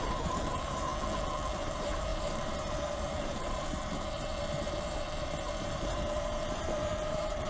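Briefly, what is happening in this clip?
Eride Pro SS 72-volt electric dirt bike under way.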